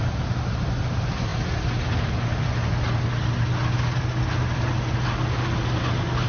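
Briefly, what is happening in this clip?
A Case IH Axial-Flow combine harvester running steadily while harvesting, with a continuous low engine hum.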